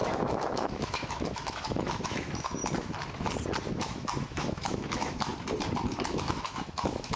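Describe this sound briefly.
Hooves of a horse pulling a carriage clip-clopping on a cobblestone street in a steady walking rhythm.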